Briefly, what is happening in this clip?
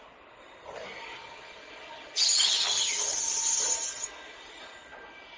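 An automatic water meter finishing machine running.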